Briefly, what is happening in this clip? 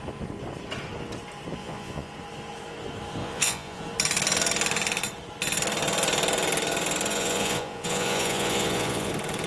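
Hydraulic breaker on a Bobcat S300 Turbo skid steer hammering concrete in runs of rapid blows.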